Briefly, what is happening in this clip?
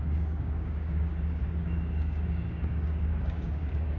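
Steady low motor rumble, unchanging in level.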